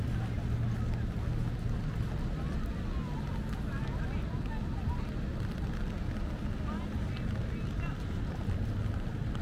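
Busy city street ambience: a steady low rumble of traffic with the indistinct chatter of a surrounding crowd.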